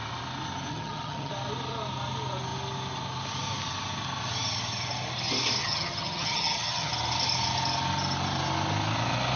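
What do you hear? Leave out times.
An engine running steadily, its pitch sagging and recovering several times, with voices in the background.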